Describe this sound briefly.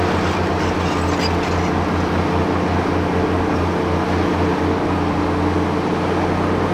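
Crawler bulldozer's diesel engine running hard as the blade pushes a pile of soil and rock.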